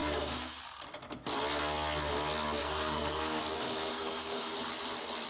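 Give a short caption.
Cordless electric ratchet spinning a 13 mm socket to back out a bolt from a bumper brace: scattered clicks and knocks as the tool is fitted.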